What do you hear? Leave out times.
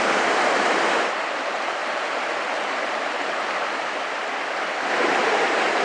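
Water rushing over rocks in a shallow rocky river riffle, a steady hiss of white water.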